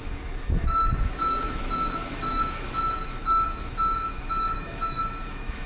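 Platform screen door warning beeper sounding about ten short, evenly spaced beeps, about two a second, while the door slides shut, with a low thump about half a second in.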